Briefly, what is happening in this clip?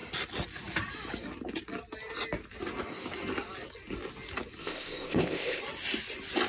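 Close-up biting and chewing of a crunchy Doritos Locos-style taco: a hard shell with nacho cheese dust, filled with meat and cheese. The crunches are irregular.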